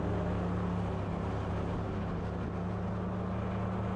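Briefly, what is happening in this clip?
Gator-Tail 40 XD Pro surface-drive mud motor running under way, its engine note dipping and rising again several times.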